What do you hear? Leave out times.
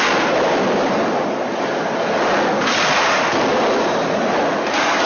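Skateboard wheels rolling and carving through an indoor bowl, a continuous rumble with three brief hissier surges as the board runs up and turns on the walls.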